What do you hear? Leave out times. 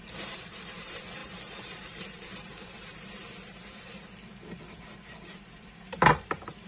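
Raw meat being handled in a plastic bowl.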